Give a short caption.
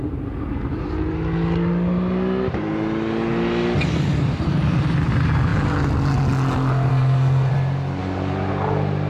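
Aston Martin Vantage GT3 Evo race car's twin-turbo 4.0-litre V8 driving past at full throttle.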